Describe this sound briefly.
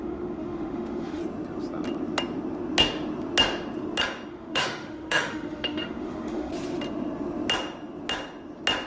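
Blacksmith's hammer striking red-hot iron on the anvil, each blow ringing.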